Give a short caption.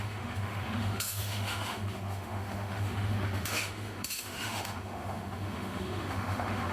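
A metal spatula stirs and tosses chunky mixed vegetables in a large black wok, with about four sharp scrapes of the spatula against the pan. A steady low hum runs underneath.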